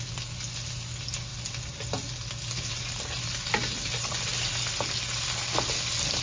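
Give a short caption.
Diced boiled potato, onion, cumin and mustard seeds sizzling steadily in hot ghee in a stainless steel wok. A wooden spatula stirs them, with a few sharp clicks and scrapes against the pan.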